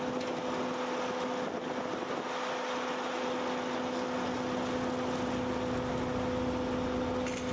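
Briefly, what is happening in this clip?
A 2008 Mack CHU613 water truck's pump runs with a steady hum while water hisses out of the hose-reel nozzle in a continuous jet.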